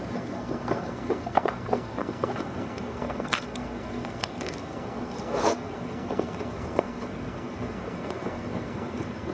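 Close-miked chewing of a soft steamed bao bun filled with braised beef pares: many small wet mouth clicks, with a louder bite into the bun about five and a half seconds in.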